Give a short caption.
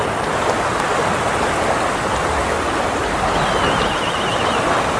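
Fast mountain river rushing over its bed in a steady, dense roar. A few short high bird calls sound above it.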